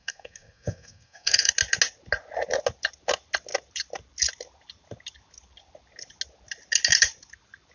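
Ice cubes bitten and crunched between teeth close to the microphone: two sharp crackling bursts, one about one and a half seconds in and one near the end, with scattered small clicks and cracks between.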